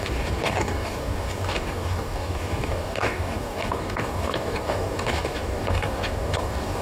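Stones knocking against each other as they are handled and set in a dry stone wall: a series of sharp, irregular clacks, the loudest about half a second in and midway through, over a low steady rumble.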